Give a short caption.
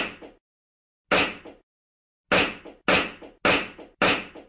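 Champagne cork popping out of the bottle again and again.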